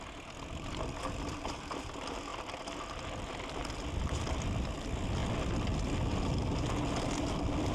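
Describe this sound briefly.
Mountain bike ride noise: tyres rolling on a dirt trail, wind on the microphone and the bike rattling over bumps.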